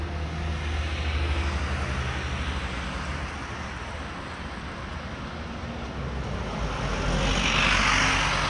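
Road traffic: a steady low engine rumble, with a vehicle passing close near the end, its engine and tyre noise swelling and then fading.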